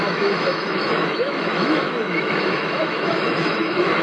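Shortwave AM broadcast of Rádio Nacional da Amazônia on 6180 kHz, played through a Toshiba RP-2000F receiver: a steady hiss of static with a faint voice under it.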